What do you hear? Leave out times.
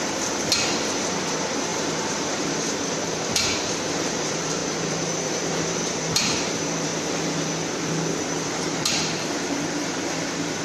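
A JINLUN 10-foot spindleless veneer peeling lathe running steadily, a loud mechanical noise with a thin high whine.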